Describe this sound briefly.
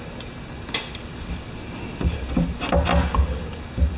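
Irregular metallic clinks and light knocks of pressure-washer plunger pump parts being handled and fitted together on a workbench.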